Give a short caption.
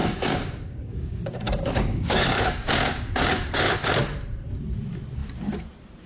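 Aerosol spray can spraying in short bursts.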